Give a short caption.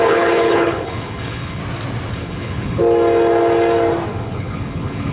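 Nathan K5LA horn on a Norfolk Southern GE AC44C6M locomotive sounding a long blast, a short one and another long one as the intermodal train approaches.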